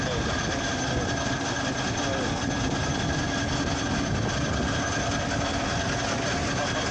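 Water-well drilling rig's engine running steadily, a continuous low mechanical sound with no breaks.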